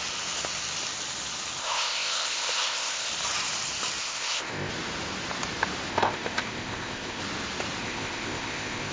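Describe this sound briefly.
Meat sizzling as it fries in a pan on a gas camp stove, a steady hiss that jumps in level a few times, with occasional sharp clicks of tongs against the pan.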